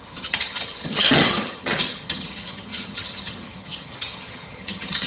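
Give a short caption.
Hand tool clinking and knocking against the copper pipe end and fitting of a baseboard heater element: irregular sharp metallic clicks and clanks, with a few louder knocks.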